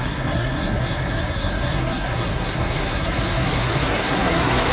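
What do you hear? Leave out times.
Outdoor night-time city ambience.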